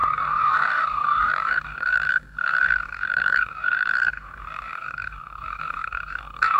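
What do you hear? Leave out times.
Chorus of natterjack toads calling in steady, high-pitched trills.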